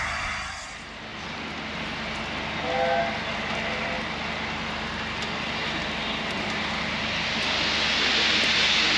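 Steam railway sound around the LNER A4 locomotive Sir Nigel Gresley: a steady rushing noise that grows louder towards the end, with a short pitched toot about three seconds in.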